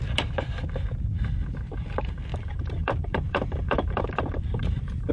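Wire cutters being squeezed and turned around a heavy 10-gauge stranded wire to score its insulation for stripping: a series of sharp, irregular clicks, clustered at the start and again in the second half, over a steady low rumble.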